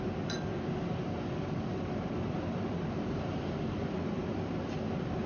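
Steady hiss of laboratory air handling, with one light glassy click about half a second in as a glass test tube is set into a beaker of hot water.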